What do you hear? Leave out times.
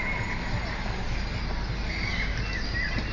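Recorded woodland animal sounds played over a light trail's speakers: frog croaks and many short bird chirps and calls, with a few held whistling notes. A steady low rumble runs underneath.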